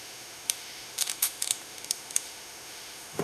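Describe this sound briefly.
Light metallic clicks and taps of small screws, screwdriver and aluminium float bowl being handled while the float bowl is fitted and screwed back onto a motorcycle carburetor.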